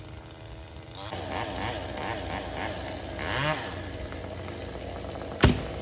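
Chainsaw running and revving up and down as it cuts through a pine trunk. A single sharp thud comes near the end, the cut section of trunk hitting the ground.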